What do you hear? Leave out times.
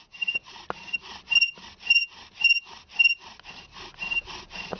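Bow drill.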